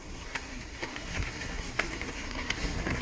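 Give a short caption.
Mountain bike rolling fast down a dirt and rocky trail: tyres rumbling over the ground, with sharp clunks and rattles from the bike over roots and rocks, under heavy wind buffeting on the microphone.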